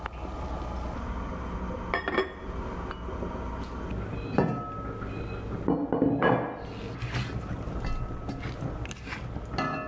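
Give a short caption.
A spoon clinking against glass and ceramic cookware.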